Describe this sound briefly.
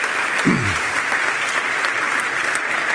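A large audience applauding steadily.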